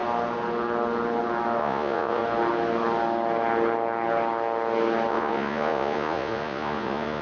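Case IH Quadtrac track tractor's diesel engine running steadily under load while towing an ejector scraper. It is a steady drone that swells a little around the middle.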